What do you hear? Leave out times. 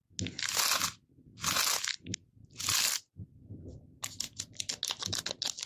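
Foil-lined Lotte Crunky chocolate bar wrappers squeezed and crinkled by hand.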